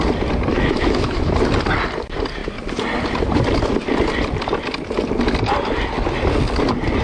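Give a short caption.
Decathlon Stilus mountain bike riding fast down a dirt trail: steady tyre and wind rush with constant rattling and knocking of the bike over rough ground.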